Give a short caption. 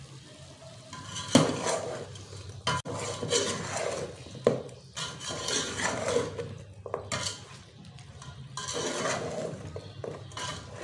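Slotted metal spatula stirring chicken pieces in a metal pot.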